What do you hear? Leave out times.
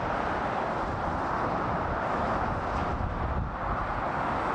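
Road traffic passing on a dual carriageway.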